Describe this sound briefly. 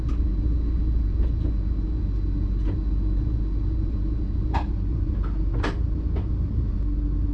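BLS MUTZ RABe 515 electric multiple unit running, heard as a steady low rumble with a few sharp clicks.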